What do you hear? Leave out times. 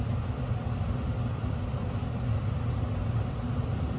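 Heat Wagon 1800B direct-fired gas heater running at full fire: its blower fan and burner flame make a loud, steady rushing noise with a deep rumble.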